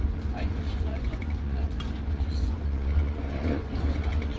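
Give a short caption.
Inside the carriage of a moving diesel passenger train: a steady low rumble from the engines and wheels on the track.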